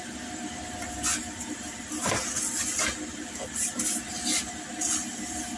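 A paper sheath pattern being handled, slid and turned on a cutting mat, and a roll of masking tape and a scratch awl being moved about: a string of short rustles and scrapes, with one sharper knock about two seconds in.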